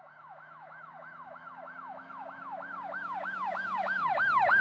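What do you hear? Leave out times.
An emergency vehicle's siren going past.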